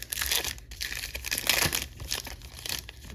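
Foil wrapper of a baseball card pack crinkling as it is torn open by hand: a dense run of small crackles.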